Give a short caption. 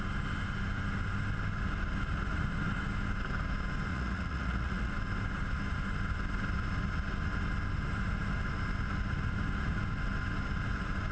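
Helicycle kit helicopter's Solar T62 turbine engine and rotor in cruise flight, heard from the cockpit: a steady high turbine whine over a dense low rotor rumble that holds unchanged.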